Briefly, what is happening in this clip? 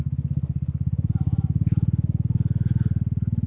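Royal Enfield Meteor 350's single-cylinder engine running under way, with rapid, even exhaust pulses.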